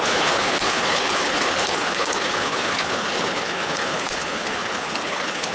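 Steady rushing of a mountain river, with scattered faint ticks over it.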